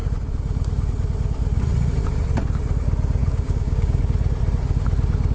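2015 Harley-Davidson Breakout's 1690 cc air-cooled V-twin running steadily under way, with an even, rapid beat of firing pulses.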